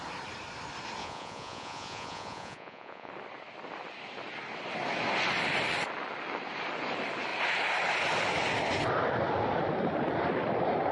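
AV-8B Harrier II's Pegasus turbofan running in flight, a jet roar broken by several abrupt cuts and swelling loudest twice, near the middle and again about two-thirds of the way through.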